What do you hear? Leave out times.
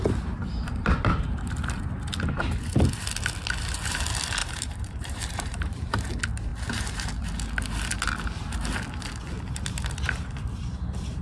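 Gritty potting mix and small clay granules scooped and poured into a small plastic pot: soft rustling and trickling.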